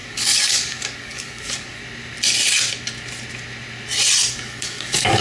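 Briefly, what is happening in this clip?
Maxamet-steel folding-knife blade cutting shavings from a pine stick, each cut a short dry scrape of wood.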